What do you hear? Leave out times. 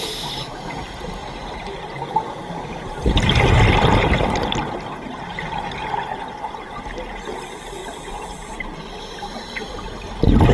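Scuba diver breathing on a regulator, heard underwater.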